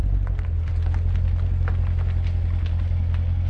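The C7 Corvette Grand Sport's V8 running with a steady, low exhaust rumble as the car rolls slowly at low speed, with no revving, and faint scattered ticks over it.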